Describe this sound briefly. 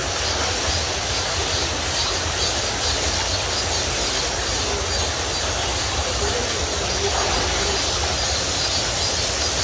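Shallow mountain stream running over rocks, a steady even rush of water.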